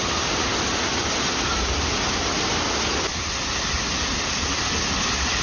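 Artificial geyser fountain jetting water: a loud, steady rush of spray and splashing water, with a slight shift in the sound a little over halfway through.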